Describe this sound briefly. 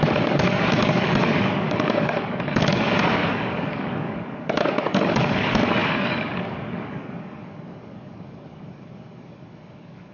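Fireworks display: a single boom.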